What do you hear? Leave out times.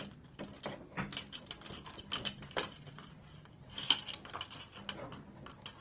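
Scattered small clicks and rustles of plastic fiber-optic buffer tubes and the cable's strength member being handled and pulled apart by hand.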